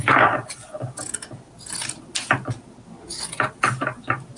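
Scissors snipping through fleece to cut fringe: a run of irregular short snips and clicks, the loudest about a third of a second in.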